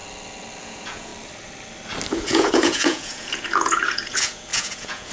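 Water splashing and dripping as small wet plastic diamond-painting drills are rinsed and handled, loudest about two to three seconds in, over a faint steady hum.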